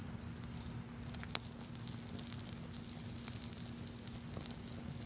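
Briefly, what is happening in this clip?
A small fire of paper and cardboard burning, crackling with a steady hiss and scattered sharp pops.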